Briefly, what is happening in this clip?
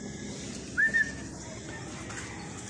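A person whistling to call pigeons to the loft: two short whistles, each sliding up into a steady note.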